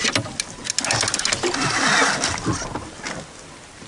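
Fishing reel being cranked against a hooked fish: a rapid mechanical clicking that thins out and fades almost to silence near the end.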